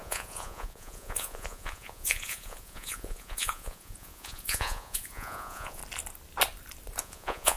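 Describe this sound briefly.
Close-miked chewing and wet mouth sounds of a person eating chicken biryani with her hand, with many small irregular clicks and smacks throughout.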